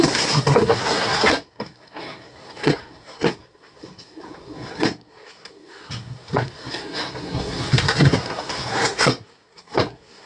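Wooden boards and battens being handled and set in place: scraping and rustling at first, then a string of separate sharp wooden knocks with softer scraping between them.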